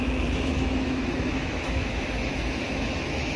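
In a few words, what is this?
droning noise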